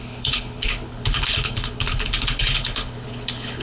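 Typing on a computer keyboard: a quick run of keystroke clicks, thickest from about a second in to three seconds in.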